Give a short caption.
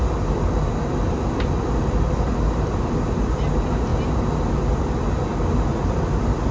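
Steady cabin noise of an Airbus A321 descending to land, heard from a window seat beside the wing: a low, even rush of engine and airflow with a faint steady hum.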